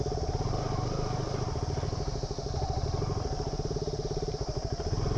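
Single-cylinder sport motorcycle engine running steadily, its firing pulses making an even, rapid beat with no change in revs.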